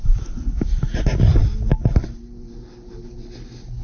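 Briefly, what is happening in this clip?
Scratchy handling noise and low scuffs from a hand-held GoPro action camera being carried on foot.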